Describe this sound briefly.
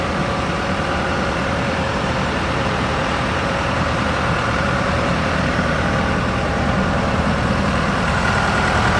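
SkyTrak telehandler's diesel engine idling steadily, growing gradually louder as the engine compartment gets closer.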